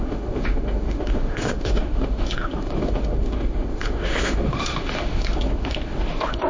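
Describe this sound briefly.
Steamed lobster shell cracking and crunching as it is broken apart by hand, with close-miked chewing and biting; irregular sharp crackles and snaps keep coming, over a steady low hum.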